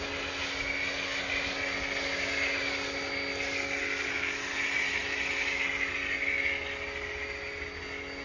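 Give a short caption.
Greenworks electric pressure washer running steadily with the hiss of a foam cannon spraying snow foam.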